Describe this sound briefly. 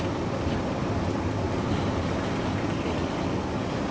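Union Pacific freight train rolling past, a steady rumble of cars with the clickety-clack of wheels, and brief high wheel squeals several times.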